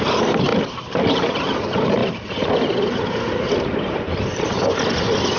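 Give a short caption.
Radio-controlled monster trucks racing on a dirt track, their drivetrains whining and tyres churning dirt.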